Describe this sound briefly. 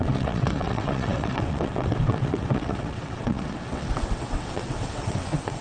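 Aerial fireworks bursting.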